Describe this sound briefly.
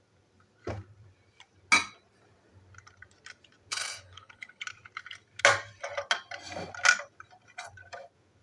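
Irregular light clicks and rattles of hard plastic toy train parts, a wheeled chassis and a locomotive body, being handled and fitted together, coming in small clusters with pauses between.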